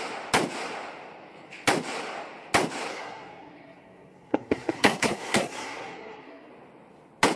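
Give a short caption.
AR-15 carbine firing about fifteen 5.56 rounds in four quick strings.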